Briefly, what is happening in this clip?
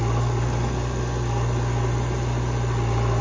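Diesel engines of a JCB 3DX backhoe loader and a Mahindra 475 DI tractor running steadily as the backhoe digs and loads soil.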